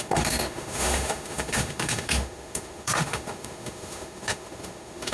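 Irregular plastic clicks and knocks, about nine over six seconds, from an Ethernet cable being unplugged from a laptop and its plug and cable handled.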